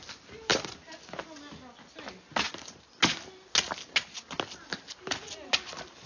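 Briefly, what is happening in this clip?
Footsteps scuffing and crunching over rock and loose stones on a hiking trail, irregular steps throughout.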